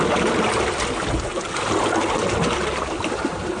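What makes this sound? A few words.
sea waves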